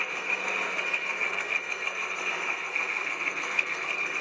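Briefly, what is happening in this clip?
Added sound of a Class 43 HST power car's diesel engine running, with a steady high-pitched whine over the engine noise.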